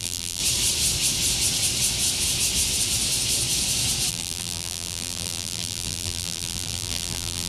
榕堤, Tamsui District 新北市 - Cicadas cry
Hot Weather, Cicadas cry
Zoom H2n MS+XY
New Taipei City, Taiwan, 17 July 2015, ~11:00